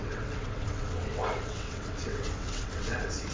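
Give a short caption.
Trading cards being thumbed through by hand: soft sliding and flicking of card stock, with a few light clicks, over a steady low electrical hum.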